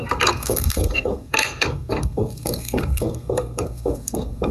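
A wrench clicking steadily, about four clicks a second, as it turns the centre bolt of a clutch spring compressor on a Norton Commando clutch. The compressor is being backed off so the diaphragm spring clamps the clutch.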